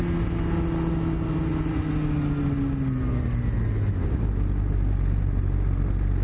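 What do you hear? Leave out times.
Sport motorcycle engine heard from the rider's seat.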